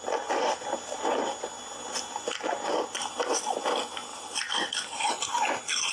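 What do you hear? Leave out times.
Close-up biting and chewing of ice bars coated in matcha powder: a dense run of sharp, crackly crunches as the ice breaks between the teeth.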